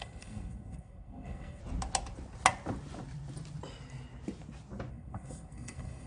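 Scattered light metallic clicks and knocks of work under a car bonnet, with one sharper click about two and a half seconds in, over a low steady hum.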